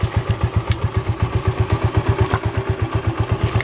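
Single-cylinder Jialing 125 motorcycle engine idling steadily with an even beat while water is splashed over it; it keeps running wet.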